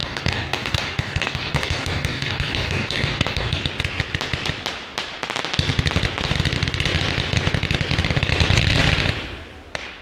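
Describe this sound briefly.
A 228-shot zipper firework cake firing in a rapid, unbroken string of shots.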